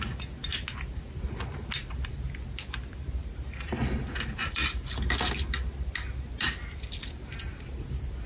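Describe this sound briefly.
Scattered small metal clicks and taps from a brass pin-tumbler lock cylinder as a metal follower tube pushes its core out.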